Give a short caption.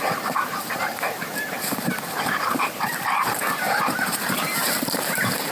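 Two Maremma sheepdog puppies play-fighting, heard faintly: panting and scuffling, with a few sharp clicks.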